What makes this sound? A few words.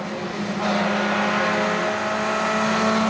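rally car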